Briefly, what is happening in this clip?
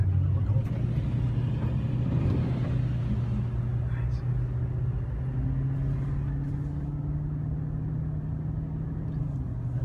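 Car engine and tyre noise heard from inside the cabin.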